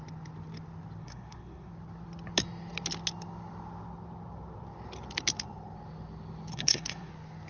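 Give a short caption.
Sharp metal clinks of a wrench working the bolt of a ground rod clamp on bare copper ground wire, a few single clicks and short clusters.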